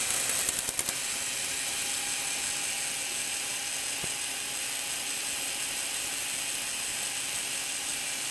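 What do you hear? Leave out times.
LEGO Technic gearbox driven by a Power Functions electric motor, running with a steady whir of plastic gears meshing.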